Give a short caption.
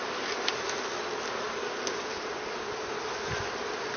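Honeybee colony in an opened nuc box buzzing in a steady hum at one pitch, stirred up by the smoker: the bees are agitated, going berserk after being smoked.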